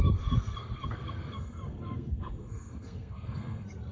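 A bird giving a rapid run of short honking calls, about four or five a second, which stops about halfway through, over a steady low rumble.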